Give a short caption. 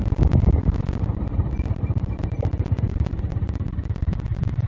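Wind buffeting the microphone of a moving motorcycle, a heavy low rumble with frequent crackling pops, over the bike's engine running at road speed.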